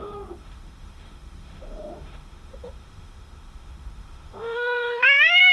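Domestic cat meowing: a few faint short meows, then one loud, drawn-out meow from about four seconds in that climbs in pitch and falls away at the end.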